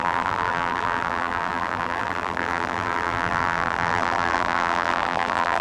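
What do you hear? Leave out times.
Airbus A320-214 jet engines running on the runway at takeoff, a steady, dense rushing noise.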